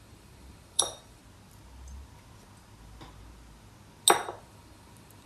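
Two sharp, ringing clinks about three seconds apart: a wooden spoon tapping on a china plate as cherry stones are knocked off onto it.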